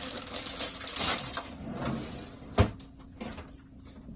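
Kitchen handling sounds: soft rustling and movement, then a single sharp knock about three seconds in, over a faint steady low hum.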